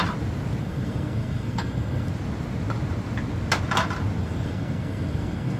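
A handful of short, sharp taps or clinks of small hard objects, the loudest two close together about four seconds in, over a steady low background hum.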